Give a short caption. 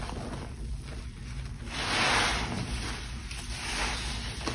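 Wet, frothy cleaning solution of Pine-Sol, Lestoil and Murphy Oil Soap in water, sloshing and splashing.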